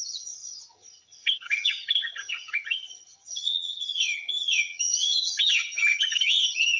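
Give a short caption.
Small caged songbirds singing.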